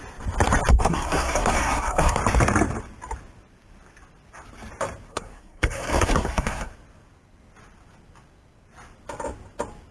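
Hands handling parts and cable on a workbench: two bursts of clattering and rustling with sharp clicks, then a few light clicks near the end as hands work at a joint of the aluminium extrusion frame.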